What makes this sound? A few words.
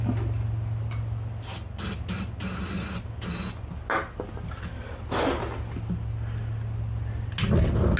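gas hiss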